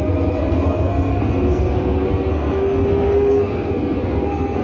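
Electric tram running along its track, heard from on board: a steady low rumble of wheels on rails with the motors' whine climbing slowly in pitch.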